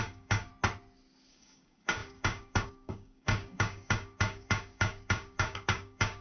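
A mallet beating on a seized blade boss on the crankshaft of a Briggs & Stratton Quantum mower engine, about four sharp blows a second, to shock it loose. The engine casting rings faintly under each blow. The blows stop for about a second near a second in, then carry on at the same pace.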